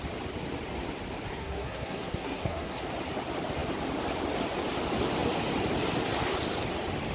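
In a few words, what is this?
ocean surf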